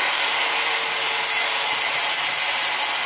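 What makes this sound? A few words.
angle grinder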